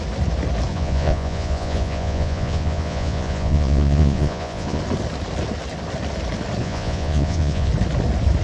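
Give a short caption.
Water sprayers on a pole-and-line fishing boat hissing and splashing onto the sea like heavy rain, with wind gusting on the microphone.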